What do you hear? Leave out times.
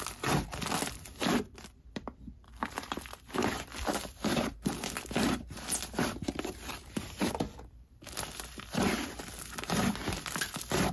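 Hands squishing, stretching and folding a creamy clay-and-jelly slime, giving a dense, irregular run of wet clicks and small air-pocket pops. There are a few short pauses as the slime is regripped.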